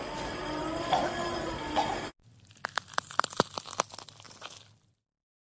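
Dense, noisy film soundtrack that cuts off abruptly about one and a half seconds in, followed by a softer run of sharp crackling clicks that fades away, then dead silence.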